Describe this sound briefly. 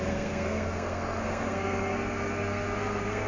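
Ducati Monster 821's L-twin engine pulling while riding.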